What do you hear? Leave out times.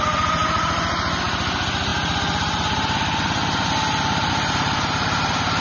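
Engine of a walk-behind two-wheel hand tractor with a brush-mowing attachment running steadily under load while clearing brush, its pitch wavering slightly up and down as the load changes.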